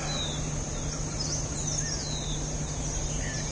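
Forest ambience: a steady high insect chorus, with a handful of short, falling bird chirps scattered through and a faint low steady hum underneath.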